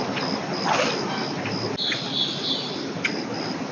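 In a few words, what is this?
bird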